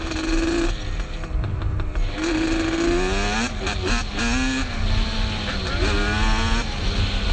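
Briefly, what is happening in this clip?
Yamaha Banshee's two-stroke parallel-twin engine running under way, its pitch rising and falling again and again as the throttle and gears change. Wind noise rumbles on the helmet-mounted microphone.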